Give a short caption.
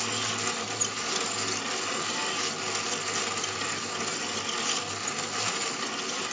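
Super 8 film projector running: a steady mechanical clatter from the film-advance mechanism with a high hiss.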